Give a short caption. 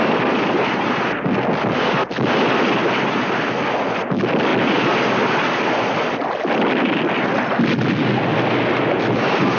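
Battle soundtrack of artillery fire and shell explosions.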